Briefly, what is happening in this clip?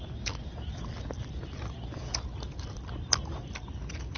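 Close-up chewing and biting of boiled pig cheek meat, with scattered wet mouth clicks and smacks.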